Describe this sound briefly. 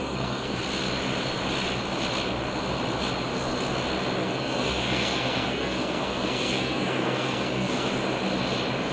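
Bombardier DHC-8-402 Q400's two Pratt & Whitney Canada PW150A turboprops running at taxi power: a steady propeller drone with a high, even turbine whine.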